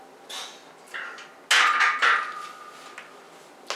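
A loaded barbell is racked onto a steel power rack: a sharp metal clang about two seconds in, with ringing, and a second knock just after.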